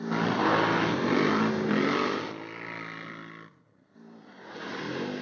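Quad ATV engine revving hard while the machine churns through deep mud, with mud and water spraying off the tyres. It is loud for the first two seconds or so, dies away almost completely about four seconds in, then rises again.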